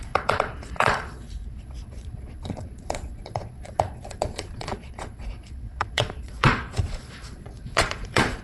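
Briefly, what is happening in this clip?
Small T5 Torx screwdriver turning the screws out of a laptop's metal bottom case: scattered light clicks and scrapes of the bit in the screw heads, with a few sharper taps.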